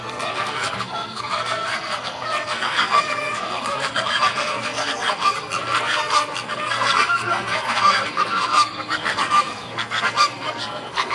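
A flock of flamingos honking: many short, overlapping nasal calls that keep up without a pause, some louder ones standing out.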